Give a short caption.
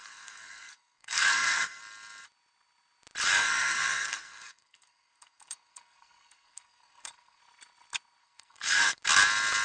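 Sped-up audio of an electric sewing machine stitching in short runs.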